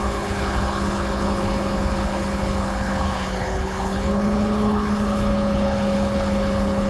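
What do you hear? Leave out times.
Scale RC model helicopter with a Hughes 500 fuselage.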